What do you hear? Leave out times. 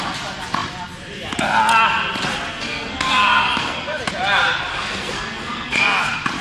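Tennis balls struck by rackets and bouncing on an indoor hard court.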